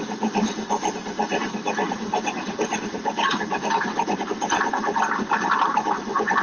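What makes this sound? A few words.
steam train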